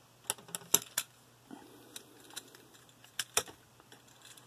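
Plastic joints and panels of a War for Cybertron Springer action figure clicking as they are rotated and folded: about eight short, sharp clicks, with the biggest cluster about a second in and another pair past three seconds.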